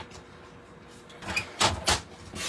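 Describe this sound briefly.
Paper trimmer cutting cardstock into small pieces: sharp clicks and snaps from the blade carriage and the card, with scraping as the strip is slid into place.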